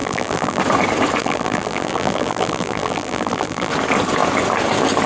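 Curry of green beans, potatoes and tomato simmering in a pot, a faint steady bubbling full of small pops. One sharper tick near the end.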